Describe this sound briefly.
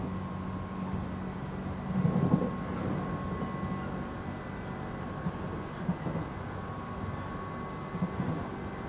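Inside a Tobu 8000 series motor car running between stations.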